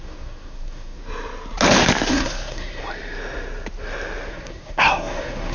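A man breathing hard, out of breath, with a loud heavy breath about one and a half seconds in and a shorter one near the end.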